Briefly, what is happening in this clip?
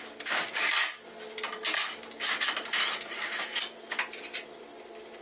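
Cordless drill countersinking and driving screws into a plywood board, with irregular sharp clicks and knocks as the drill and wood are handled and set down, over a faint steady hum.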